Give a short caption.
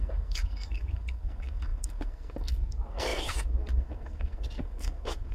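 Close-miked mouth sounds of eating a soft cream cake topped with dragon fruit: chewing and wet lip-smacking in many small clicks.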